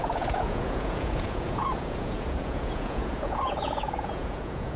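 Demoiselle cranes calling: a rattled, rolling call at the start, a short note about two seconds in, and another rattled call near the four-second mark, over a low steady rumble.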